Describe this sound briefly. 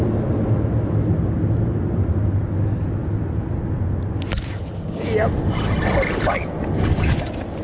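Steady low rumble of wind and water.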